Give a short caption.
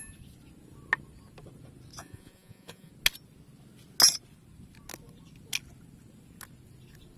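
Duck eggs being cracked and their shells pulled apart by hand: a scattered series of sharp cracks and clicks.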